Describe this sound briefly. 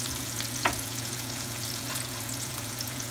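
Chopped onion, tomato and serrano pepper sizzling in olive oil in a frying pan, a steady crackle.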